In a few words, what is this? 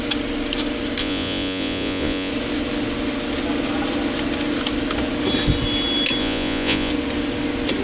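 fuse box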